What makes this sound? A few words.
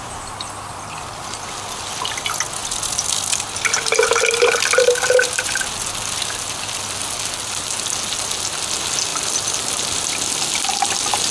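pouring water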